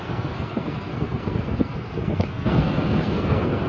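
Wind buffeting the microphone over a steady low rumble of outdoor traffic, with a slight change in the background about two and a half seconds in where the recording cuts.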